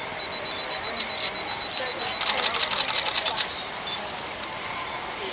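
A camera shutter firing in a rapid burst, about ten clicks a second for just over a second, midway through an otherwise near-silent stretch.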